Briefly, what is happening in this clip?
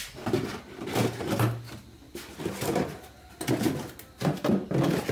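Plastic bottles being picked up and knocked about in a wooden crate: a long run of irregular knocks, clunks and rattles.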